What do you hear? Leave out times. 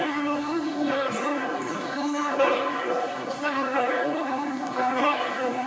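Two swinging church bells of Västerås Cathedral.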